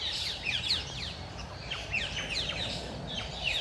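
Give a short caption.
A flock of figbirds calling: many short, falling chirps overlapping one another without a break.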